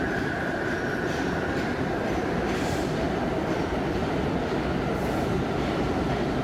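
New York City subway train running past through an underground station: a loud, steady rumble and rattle of wheels on rail, with a high squeal that slowly drops in pitch and fades, and a couple of sharp clacks about two and a half and five and a half seconds in.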